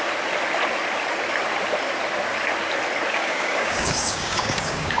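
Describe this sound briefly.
Small trout stream running steadily over a shallow rocky bed, with short high bird chirps now and then.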